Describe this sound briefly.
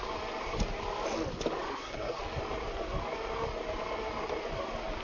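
Mountain bike ridden over a muddy trail: steady tyre and drivetrain noise with a droning hum, and knocks and rattles from the rough ground.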